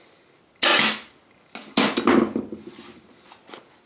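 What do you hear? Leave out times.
Small upholstery hammer driving tacks through artificial leather into a wooden slip-seat frame.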